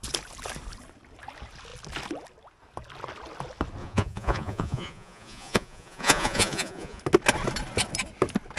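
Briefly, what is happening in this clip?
Small boat on a lake being worked by hand: water splashing and sloshing against the hull.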